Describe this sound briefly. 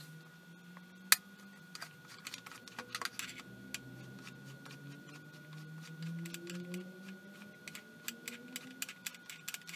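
Screwdriver working small screws inside a night vision monocular's housing: scattered light clicks and scrapes.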